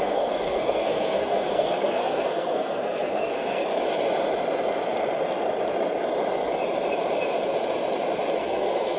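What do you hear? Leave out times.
Canister camp stove burner running steadily under a skillet of morel mushrooms frying in butter.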